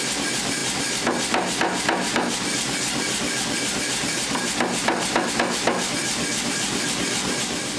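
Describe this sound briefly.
Hammer blows forging a red-hot high-carbon steel knife blank, struck in quick bursts of four to six over a steady background noise.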